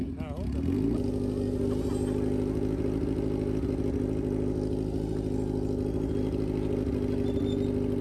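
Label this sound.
motorcycle engine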